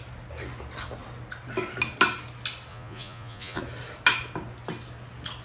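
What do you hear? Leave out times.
Spoons and chopsticks clinking and scraping against ceramic bowls as two people eat: irregular sharp clicks, a few louder than the rest, over a low steady hum.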